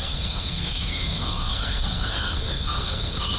崑崙公園, Shalun St., Banqiao Dist. - in the Park
Cicadas called, in the Park
Binaural recordings
Sony PCM D50 + Soundman OKM II